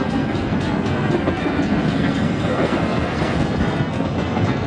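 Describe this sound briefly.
Double-stack container well cars of a Canadian National freight train rolling past, steel wheels running on the rails with a steady loud rumble and rattle.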